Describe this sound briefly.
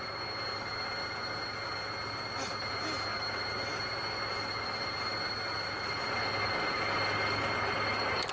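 An M134 minigun fires one long unbroken burst, a dense continuous buzz with a steady high whine over it, amid other automatic gunfire.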